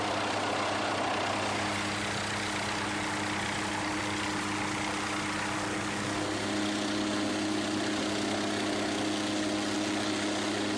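MQ-8 Fire Scout unmanned helicopter running, a steady turbine-and-rotor hum with a few held low tones over a broad rushing noise.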